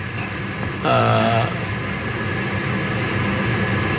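A man's hesitation in speech: one drawn-out flat 'uh' about a second in, then a pause filled only by a steady low background hum.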